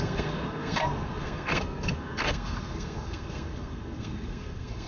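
Hand tools knocking on the metal of an engine as an oil pump bolt is taken out: three sharp clanks spaced under a second apart, then only a steady low background hum.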